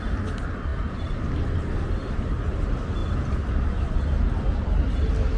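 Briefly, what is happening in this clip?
Outdoor city ambience: a steady low rumble of traffic, with faint voices of people walking by.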